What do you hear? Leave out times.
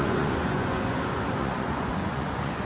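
Steady traffic noise from a busy city road.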